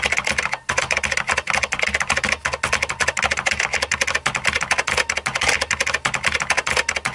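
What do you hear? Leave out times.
Typing on keys.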